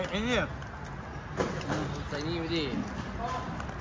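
Men chatting in Thai over a steady hum of street traffic, with one short knock about one and a half seconds in.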